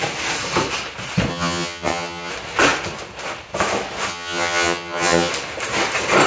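Cardboard box and wrapping being handled: irregular rustling and crinkling, with a sharper crackle or knock about two and a half seconds in.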